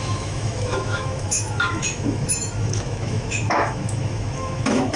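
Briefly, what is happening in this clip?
Metal slotted spatula clinking and scraping against a wok as the last fried eggplant slices are lifted out of the hot oil.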